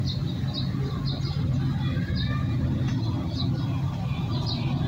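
A bird chirping, repeating short high notes every half second or so, over a steady low hum.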